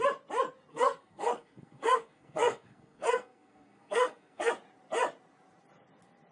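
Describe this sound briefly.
Dog barking at a running washing machine.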